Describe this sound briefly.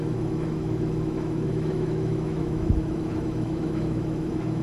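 Steady low hum of a running kitchen appliance.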